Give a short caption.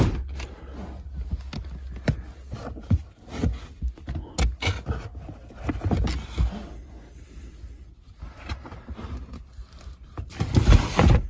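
Clothes rustling and items scraping and knocking as someone rummages through a storage bin in a car's cabin and wraps a knit scarf around his neck.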